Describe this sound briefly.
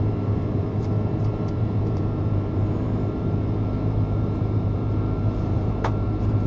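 Steady engine and air drone inside the cabin of an Airbus A330-300 climbing after takeoff.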